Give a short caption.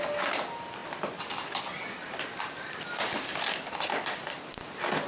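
Kittens scrambling and pawing over a plastic bag and cardboard: irregular crinkling, rustling and scratching in short, uneven clusters.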